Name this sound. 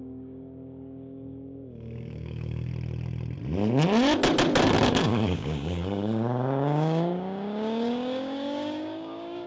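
car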